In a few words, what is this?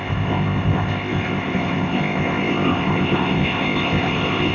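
freight train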